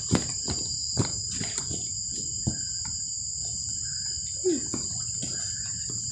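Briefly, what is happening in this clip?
Night-time insect chorus: a steady high-pitched ringing at two pitches, with softer repeated chirping lower down.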